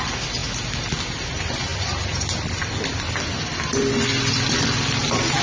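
Food sizzling in hot oil in a pan, an even crackling hiss with a few light clicks. A steady humming tone comes in about two-thirds of the way through.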